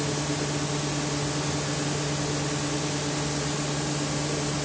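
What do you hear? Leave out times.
Compressed-air spray guns hissing steadily as they mist a stone tile during chemical mirror-silvering.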